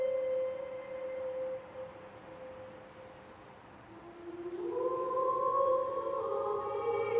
Neustädter Marienkirche, Papenmarkt, Bielefeld, Deutschland - church with female singer
empty church, traffic outside, singer oona kastner rehearsing
Bielefeld, Germany